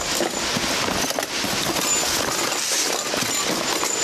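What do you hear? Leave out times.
Small cardboard parts boxes being lifted and shuffled inside a large cardboard shipping box: cardboard scraping and rustling with many small knocks as the boxes bump against each other and the box walls.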